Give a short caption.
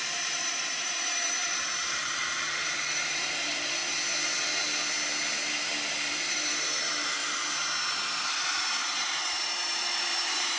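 Large radio-controlled model helicopter spooling up.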